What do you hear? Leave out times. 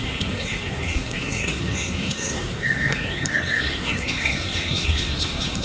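Several songbirds singing and calling at once, a dense mix of rapid trills, chirps and short whistled notes overlapping one another.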